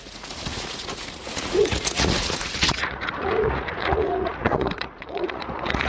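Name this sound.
corn rustling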